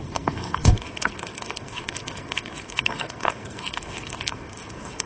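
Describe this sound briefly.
Spatula beating a runny bread dough in a plastic measuring jug, lifting it to work air in: a faint, continuous run of small wet clicks and squelches.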